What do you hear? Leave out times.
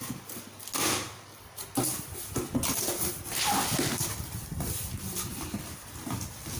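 A cardboard box being opened by hand.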